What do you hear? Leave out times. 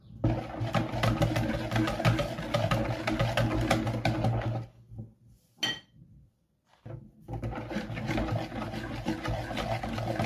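Wire whisk beating pancake batter in a plastic bowl: fast, steady clattering strokes in three long stretches, broken by short pauses.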